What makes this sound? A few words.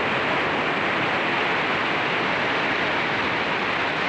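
rain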